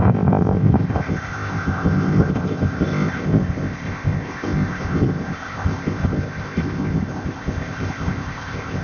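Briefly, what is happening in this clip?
Motorized outrigger fishing boat under way: the engine's low running drone mixed with wind buffeting the microphone and scattered knocks on deck.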